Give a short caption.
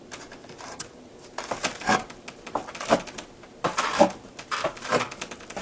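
Boots knocking and scraping on the rungs of a wooden ladder, with clothing rustling, as a man climbs down.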